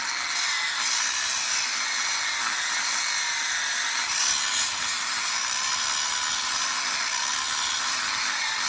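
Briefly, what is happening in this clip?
Angle grinder cutting through a rusty steel H-beam: a loud steady grinding with a high whine that dips in pitch a few times as the disc bites harder under load.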